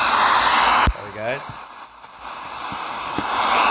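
Degen DE1103 shortwave receiver giving out static hiss on a weak shortwave signal. About a second in there is a sharp click, after which the hiss drops off and slowly creeps back up, as the receiver's telescopic antenna is being collapsed.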